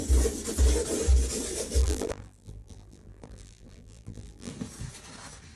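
Charcoal scribbled hard across paper on a drawing board: a scratchy rasp with a low knock about twice a second. It stops suddenly a little over two seconds in, leaving only faint, light strokes.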